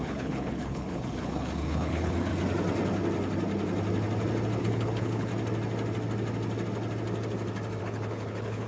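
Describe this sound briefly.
John Deere tractor's diesel engine running steadily.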